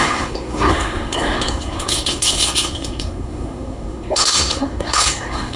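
Metal measuring spoons on a ring clinking together and against a stainless steel mixing bowl: a few short, light clinks and rattles spread over several seconds.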